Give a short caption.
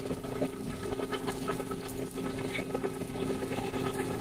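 Stone wet grinder (melanger) running, its stone rollers turning through smooth nut butter paste: a faint, steady motor hum with scattered soft clicks.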